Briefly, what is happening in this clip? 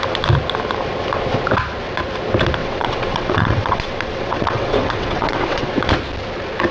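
A flat-blade screwdriver prying open the plastic shell of a Siemens Gigaset cordless phone handset along its seam: many irregular sharp clicks and snaps of plastic.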